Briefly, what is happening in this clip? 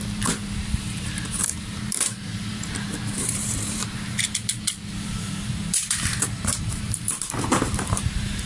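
Cardboard shipping box being opened by hand: a string of irregular scrapes, taps and clicks as the tape and flaps are worked, over a steady low hum.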